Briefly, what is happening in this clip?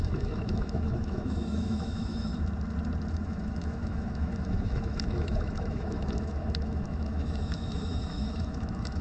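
Underwater reef sound heard through a camera's waterproof housing: a steady low rumble with scattered sharp clicks.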